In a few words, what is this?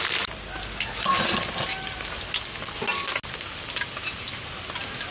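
frying fish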